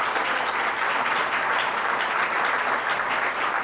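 Audience applauding: a steady, dense clapping from many hands.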